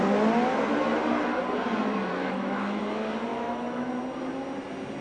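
Racing touring car engines at high revs as the cars accelerate, rising in pitch and then holding steady. A fresh rise in pitch comes near the end.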